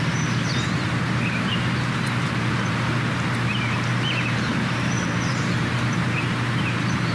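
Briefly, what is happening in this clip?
Birds chirping in the dawn chorus.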